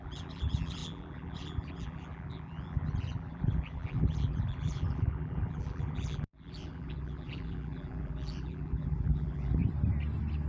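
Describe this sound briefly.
Many small birds chirping in short, quick calls, over a steady background hiss and a low rumble.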